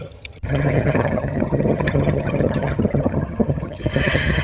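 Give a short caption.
Underwater sound of a scuba diver breathing through a regulator.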